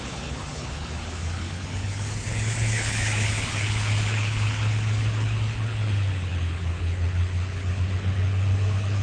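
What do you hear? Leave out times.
Street traffic on a snowy road: tyres hissing as cars pass, swelling and fading several times.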